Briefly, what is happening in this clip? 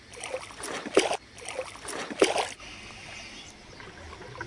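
Hooked small black bass splashing at the surface of shallow water close to the bank.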